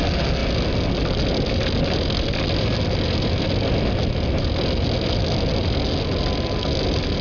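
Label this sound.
road rumble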